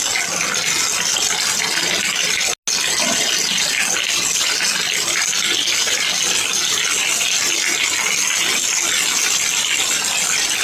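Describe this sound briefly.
Batter-coated purnam burelu deep-frying in hot oil, a steady dense sizzle and crackle of bubbling oil around the dumplings.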